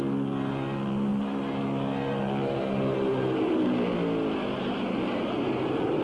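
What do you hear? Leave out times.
A Convair B-36 Peacemaker's six radial piston engines and propellers passing by with a deep, multi-toned drone that falls in pitch as it goes past.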